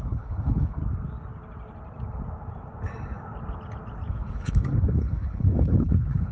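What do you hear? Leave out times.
Wind buffeting the microphone in gusts.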